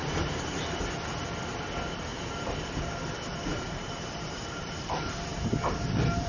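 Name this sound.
train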